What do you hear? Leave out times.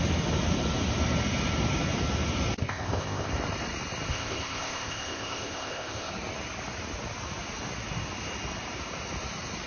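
Steady jet airliner noise on an airport ramp.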